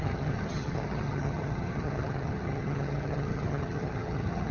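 Steady low rumble of lorry engines and traffic, with a faint steady hum over it.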